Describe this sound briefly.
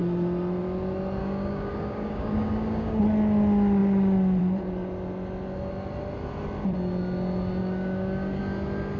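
2024 Honda CB650R's inline-four engine and exhaust pulling at road speed. The note rises and falls as the throttle is opened and rolled off, getting louder several times, with a few short dips in pitch.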